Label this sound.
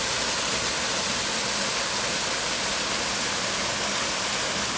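rushing noise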